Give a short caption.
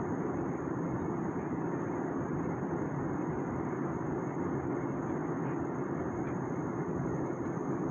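Steady cabin noise of a passenger jet airliner on descent: the even rush of the engines and air streaming past the fuselage, heard from inside the cabin, with a thin constant hiss above it.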